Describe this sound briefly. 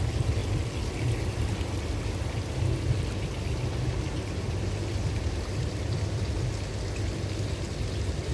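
Decorative rain drop fountain: water falling in many thin streams into its basin, a steady pouring splash, over a low rumble.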